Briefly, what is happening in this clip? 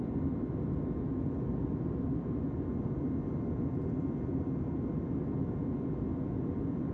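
Jet airliner cabin noise in flight, heard beside the wing: a steady, loud rush of engine and airflow noise with a faint steady tone above it, unchanging throughout.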